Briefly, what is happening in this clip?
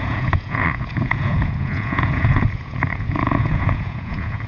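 Double-bladed kayak paddle strokes dipping and splashing in flat river water, with water sloshing against the kayak's hull, in uneven swells of loudness.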